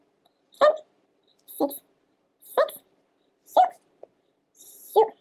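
A woman's voice counting stitches aloud in Danish, one short number roughly every second with silence between, the numbers said in pairs as she moves alternate knit and purl stitches onto two needles.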